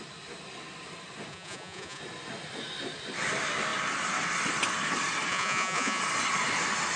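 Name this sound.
steam locomotive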